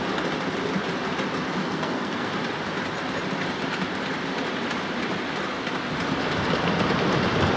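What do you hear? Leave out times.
OO-gauge model freight train of hopper wagons rolling along the layout's track.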